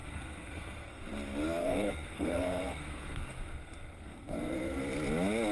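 Dirt bike engine revving up and down under load on a steep rocky climb, its pitch rising and falling with the throttle and dropping out briefly between pulls. Steady wind rumble on the microphone underneath, with a single sharp knock about three and a half seconds in.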